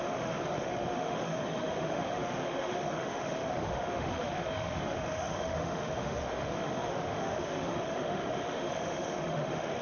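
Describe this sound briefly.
Dornier Do 328's two Pratt & Whitney Canada PW119 turboprop engines idling on the ground with propellers turning: a loud, steady turbine whine over propeller noise, unchanging throughout.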